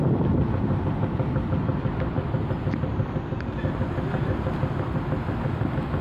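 Steady low rumble of the rail ferry Uhuru's engines, with its propellers churning the water as it manoeuvres alongside the pier, and wind on the microphone. A faint steady hum runs through it.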